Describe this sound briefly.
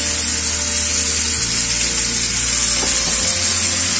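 Basa fish fillets sizzling steadily as they shallow-fry in hot mustard oil in a nonstick pan, with a wooden spatula lightly tapping the pan a couple of times as the pieces are nudged to be turned.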